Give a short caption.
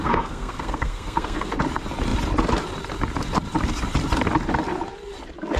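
Mountain bike going down a rocky trail: tyres, chain and frame clattering over the rocks in rapid knocks, over a low rumble of wind on the microphone.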